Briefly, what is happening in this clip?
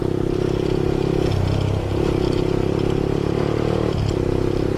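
Motorcycle engine under way from the rider's seat, accelerating with a steady engine note that rises a little in each stretch.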